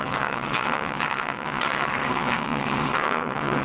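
Demolition site noise: a steady engine hum under irregular knocks and clatter, with a few short high squeaks.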